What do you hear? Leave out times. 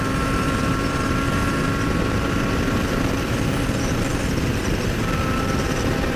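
Motorcycle cruising at a steady highway speed, heard from on board.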